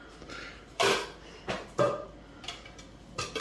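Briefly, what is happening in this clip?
Red plastic party cups being picked up and knocked on a tabletop: several scattered light clacks and taps.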